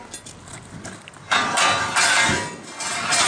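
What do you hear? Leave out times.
Lengths of steel rail clanging as they are handled, each knock ringing on briefly. There are about half a dozen clangs.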